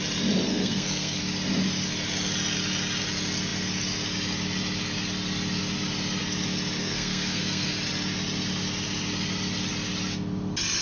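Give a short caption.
Compressed-air underbody coating (Schutz) gun spraying with a steady hiss over the steady hum of an air compressor.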